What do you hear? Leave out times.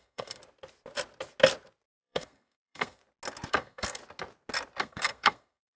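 Hand ratchet with a 10 mm socket clicking in short, irregular runs as it tightens bolts.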